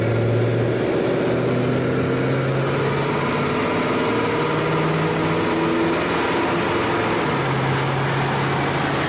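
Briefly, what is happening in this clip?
1956 Ford F-100 pickup's engine heard from inside the cab.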